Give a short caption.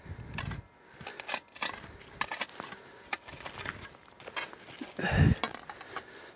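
Scraping, rustling and small clicks of hands and tools working the soil of a dig pit and handling a freshly dug-out find.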